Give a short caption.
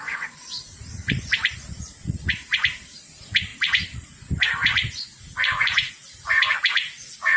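Many caged male quails (batair) calling at once, short repeated calls overlapping one another with barely a pause. Intermittent low rumbling sits beneath the calls.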